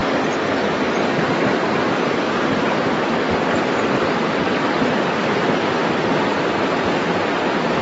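A small rocky river running over a riffle of stones: a steady, even rush of flowing water.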